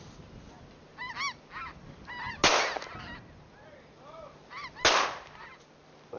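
Canada geese honking overhead, cut by two shotgun shots about two and a half seconds apart, far louder than the calls.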